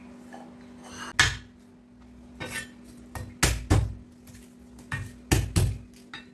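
Kitchen prep clatter: a knife and utensils knocking against a cutting board and dishes in a series of sharp, irregular knocks, a few of them heavy thumps.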